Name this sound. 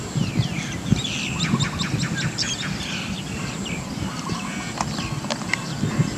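bird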